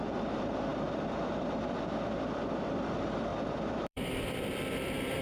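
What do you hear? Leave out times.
A vehicle driving along a paved road: steady engine, tyre and wind noise, with a faint engine note slowly rising in pitch as it picks up speed.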